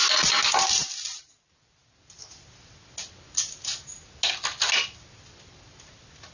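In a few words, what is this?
coins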